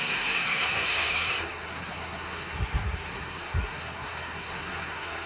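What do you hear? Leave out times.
A drag on a SMOK TFV12 Prince sub-ohm vape tank fitted with an X6 coil.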